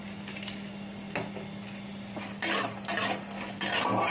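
Bori (sun-dried lentil dumplings) frying in hot oil in a metal kadai. A single light click comes about one and a half seconds in. From about halfway, a metal spatula scrapes and stirs them against the pan in several strokes, the loudest near the end.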